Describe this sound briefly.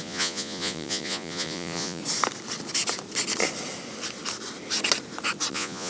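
Marker pen scratching in many short strokes on a paper target as lines are drawn between buckshot holes.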